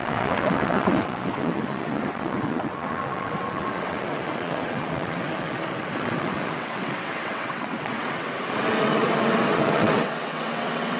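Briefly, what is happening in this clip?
Fire apparatus (a Seagrave pumper and a Seagrave ladder truck) pulling out and accelerating, with heavy engine noise.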